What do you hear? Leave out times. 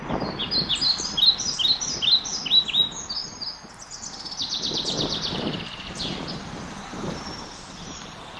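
Small songbirds singing in woodland.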